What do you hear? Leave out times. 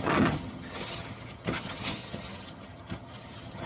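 Ash firewood rounds knocking and thudding against each other and the pickup's bed as they are pulled out and handled: a few separate knocks.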